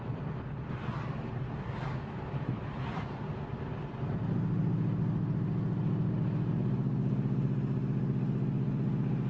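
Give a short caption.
1979 Pontiac Trans Am's 403 V8 with Flowtech and Magnaflow exhaust, heard from inside the cabin on the move.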